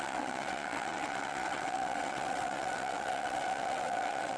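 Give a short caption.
BART train running at speed, heard from inside the passenger car.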